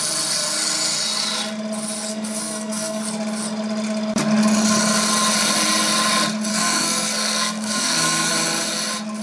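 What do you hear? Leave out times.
Wood lathe running with a steady motor hum while a hand-held turning tool cuts the spinning wooden blank: a continuous scraping hiss of wood being cut, broken by many brief gaps where the tool lifts off.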